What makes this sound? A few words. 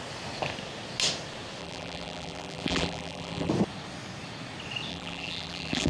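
twigs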